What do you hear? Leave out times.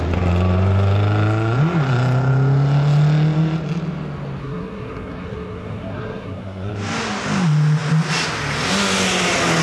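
Renault 5 Alpine rally car's four-cylinder engine revving hard as it accelerates through the gears. The note climbs in pitch and drops back at each gear change, over a few separate passes.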